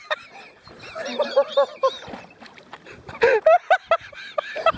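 Men's voices making short non-word vocal sounds, with no clear words, loudest about three and a half seconds in and again near the end.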